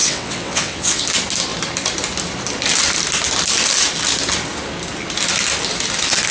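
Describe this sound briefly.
Foil wrapper crinkling in irregular bursts as it is unwrapped and crumpled in the hands.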